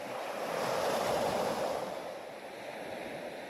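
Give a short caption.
Surf.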